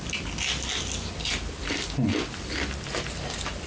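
A person chewing a mouthful of fried food: faint, irregular small clicks of chewing, with a short closed-mouth "hmm" about two seconds in.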